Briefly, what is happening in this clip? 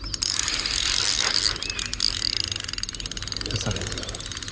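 Ultralight spinning reel being cranked, its gears whirring and ticking as line winds in, stopping briefly a few times between spells of winding.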